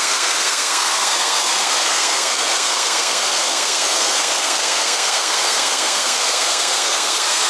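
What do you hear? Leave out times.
Mountain creek water rushing steadily.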